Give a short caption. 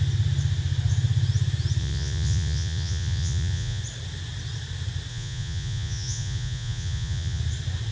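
Cicadas droning steadily in forest, a constant high buzz.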